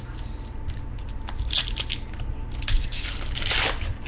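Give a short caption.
A trading-card pack's wrapper being torn open and crinkled.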